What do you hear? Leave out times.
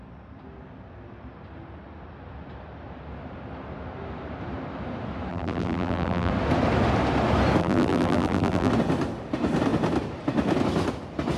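Container freight train hauled by an EH500 electric locomotive approaching and passing through at speed.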